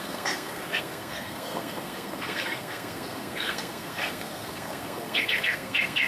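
Birds chirping in short, scattered calls over a faint outdoor hiss, with a quicker run of chirps near the end.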